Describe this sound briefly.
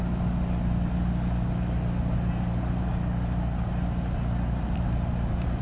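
Tugboat's diesel engine running at a steady low idle, an even low hum with no change in speed.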